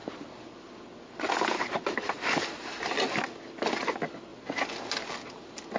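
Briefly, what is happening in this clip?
Hands rummaging in a cardboard box and handling stiff plastic packaging.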